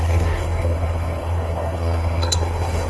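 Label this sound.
room tone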